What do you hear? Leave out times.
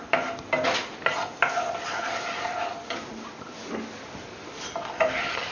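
Hot peanut oil sizzling in a nonstick kadai around freshly added ground cinnamon, clove and cardamom.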